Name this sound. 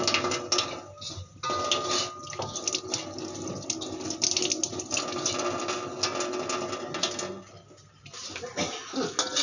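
wok and spatula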